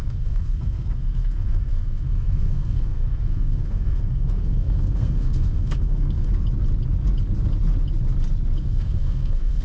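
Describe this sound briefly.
In-cabin road noise of a Maruti Suzuki Ciaz driving slowly over a rough, potholed road: a steady low rumble of engine and tyres, broken by a few brief knocks and rattles as the car rides over the bumps.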